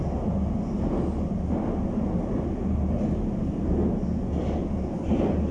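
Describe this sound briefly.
Steady running rumble of a Moscow Metro 81-775/776/777 train, heard from inside the carriage as it runs through a tunnel: wheels on rail and running gear, with no pauses.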